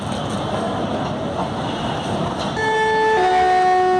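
Loud railway-station din, then about three seconds in a train horn sounds: a higher note that steps down to a lower, held note.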